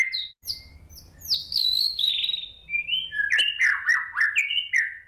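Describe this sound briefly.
Male white-rumped shama singing loud phrases of varied whistles and chattering notes, separated by short pauses.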